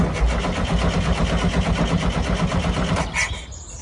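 Starter motor cranking the 1641cc air-cooled flat-four of a 1970 VW Type 2 in a steady rhythmic chug, without the engine catching. It stops abruptly a little over three seconds in with a clunk. The owners put the failure to start down to fuel not getting up into the carburettor's float bowl.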